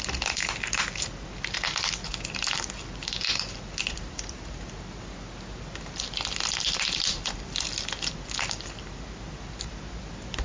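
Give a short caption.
Hands squeezing and pulling a clear-base slime packed with small plastic pieces, which crinkle and crackle.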